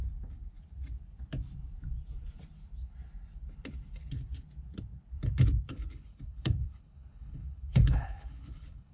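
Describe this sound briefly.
Hand tools and metal parts clicking and knocking against a vehicle's accelerator pedal assembly during a throttle-wire replacement: scattered light clicks with several louder knocks and short scrapes.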